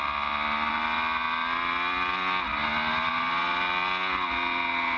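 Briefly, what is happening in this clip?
Ducati Panigale V4's V4 engine running hard at track speed.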